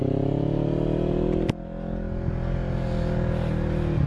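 Sportbike engine revving up under acceleration. About one and a half seconds in there is a click and a sudden drop in loudness. The engine then runs steadily, and the revs fall near the end.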